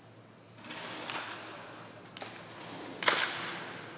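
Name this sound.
baseball bat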